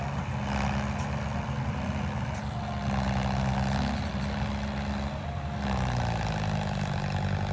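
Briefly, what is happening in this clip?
Model John Deere tractor's drive motor running steadily as it pulls a loaded trolley.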